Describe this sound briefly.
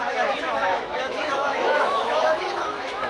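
Many voices talking and calling out at once, overlapping into steady chatter from spectators around the pitch.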